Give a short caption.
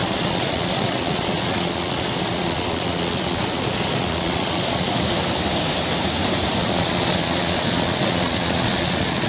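Waterfall pouring over rock ledges into a pool: a steady, dense rush of falling water.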